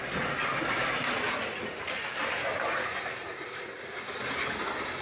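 A heavy vehicle rumbling and rattling loudly, fading slightly in the second half.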